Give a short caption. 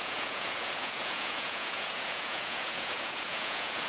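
Mountain stream cascading over rock steps in a small waterfall.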